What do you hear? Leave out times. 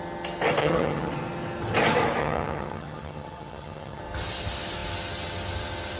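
Hydraulic power unit humming steadily as it drives a rotating excavator wood grapple through its turning and jaw movements.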